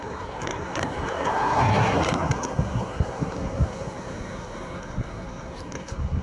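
A car passing on the road alongside, its noise swelling to a peak about one and a half seconds in and then fading. Underneath is wind rumble on the microphone from riding a bicycle, with a few sharp rattles.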